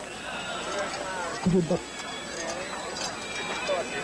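Indistinct voices of people talking, with one louder voice breaking out briefly just under two seconds in, over a few faint clicks.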